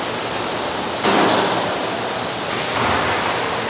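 Running and splashing water, a steady rushing that swells louder a little over a second in and again about three seconds in.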